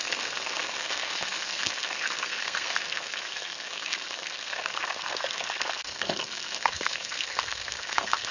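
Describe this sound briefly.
Hot oil sizzling and crackling steadily as a whole ostrich leg deep-fries in a large wide pan.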